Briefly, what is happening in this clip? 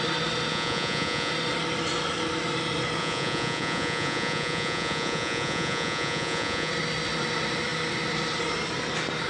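A few sharp clicks.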